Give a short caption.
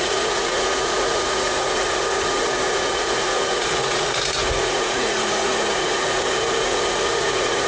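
Metal spinning machine running steadily as its forming rollers press a spinning aluminium blank over the mandrel into a pot: an even whirring hum with a constant tone. A few short, sharp clicks sound now and then.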